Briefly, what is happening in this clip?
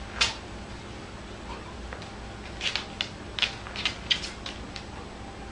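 Light, sharp clicks and taps from a corgi stepping about on a mat over a hardwood floor.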